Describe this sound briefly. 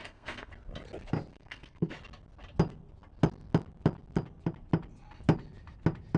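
Pittsburgh 2-ton aluminium floor jack being pumped by its handle to lift a cargo van.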